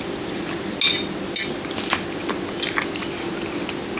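Metal fork clinking twice against a ceramic plate, sharp and ringing, then faint chewing of a mouthful of pot pie with flaky crust.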